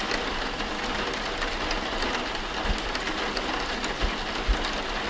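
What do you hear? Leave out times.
Steady pouring rain, an even hiss of drops.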